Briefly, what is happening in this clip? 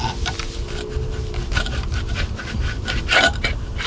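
Carbon-caked baffle core of a two-stroke motorcycle muffler being pulled out with pliers: metal rubbing and scraping inside the muffler shell, broken by several sharp clicks and knocks.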